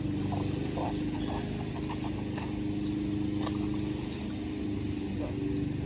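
Steady low hum of a motor running somewhere off, with a few light footfalls and ticks on the concrete pavement.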